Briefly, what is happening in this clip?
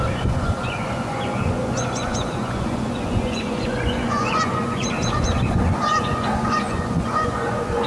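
Canada geese honking on the water, over a steady droning tone in the background.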